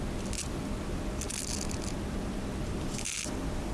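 A Chinese painting brush stroking across paper: three short scratchy strokes, the last, about three seconds in, the loudest, over faint steady room noise.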